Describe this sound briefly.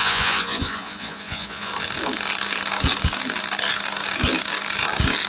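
Parkside PMSG 200 A2 MIG/MAG welder at its maximum setting of 160 amps and 23 volts. A steady hum is heard first.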